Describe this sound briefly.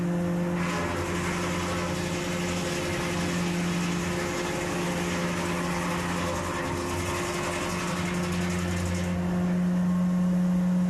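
Steam-engine-driven Waterous circular sawmill running, its belt-driven saw giving a steady hum.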